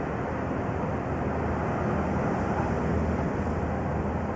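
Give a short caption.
Steady outdoor background noise: an even low rumble with a soft hiss over it, unbroken throughout.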